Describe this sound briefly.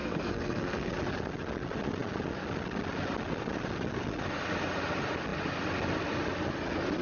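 Kawasaki air-cooled Z1000's inline-four engine running while the bike is ridden, under heavy wind rush on the handlebar-mounted microphone. The engine note climbs in pitch in a few short stretches of acceleration.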